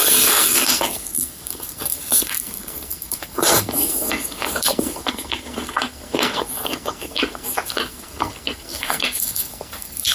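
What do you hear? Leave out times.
Close-miked eating of breaded chicken and grilled potatoes: quiet crunchy bites and chewing.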